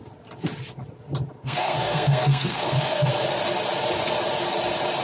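Water running steadily, like a tap left on at a bathroom sink, starting suddenly about one and a half seconds in, with a few soft low thumps just after it starts.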